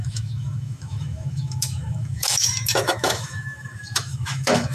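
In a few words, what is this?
screwdriver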